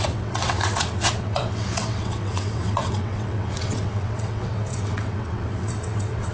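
A spice shaker handled over a steel bowl of minced meat: a quick run of small clicks and taps, then short high-pitched bursts of burger seasoning being shaken out onto the meat, over a low steady hum.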